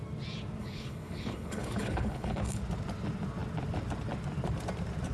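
Electric hand cart's motor humming as it rolls down a wooden plank ramp, with its wheels clicking and knocking over the boards. The clicks grow denser from about one and a half seconds in, and there is a sharp knock about a second after that.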